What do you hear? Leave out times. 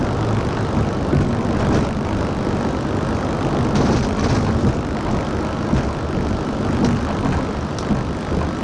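Steady engine and road noise heard from inside a moving bus, with a few faint clicks and rattles from the cabin.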